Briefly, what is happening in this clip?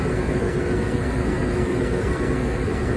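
Steady drone of running machinery: a low rumble with a faint constant hum.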